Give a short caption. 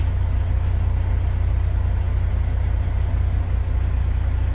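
Kenworth semi truck's diesel engine idling steadily, a deep even hum.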